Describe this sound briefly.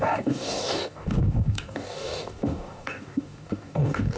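Close-up eating sounds of two people eating spicy chicken fry and rice by hand: wet chewing, biting, lip-smacking and mouth clicks.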